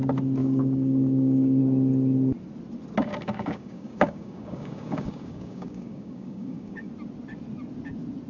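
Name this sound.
drone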